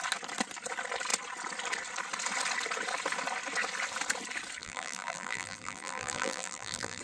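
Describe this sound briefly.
A crowd of domestic ducks dabbling in a bowl of wet feed: a continuous wet slurping and bill-clattering, dense with small clicks and splashes as many bills work the food at once.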